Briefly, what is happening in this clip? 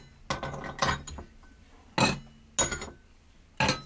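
Ice cubes dropped one by one with tongs into a metal cocktail shaker, a string of separate clinks with short pauses between them.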